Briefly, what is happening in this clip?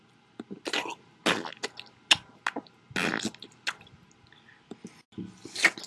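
Plastic wrapping on a dummy body being cut with a knife and pulled apart: irregular crinkles, cracks and squishes.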